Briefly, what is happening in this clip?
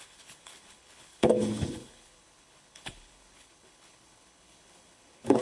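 Heavy wooden thuds of timber being knocked or set in place.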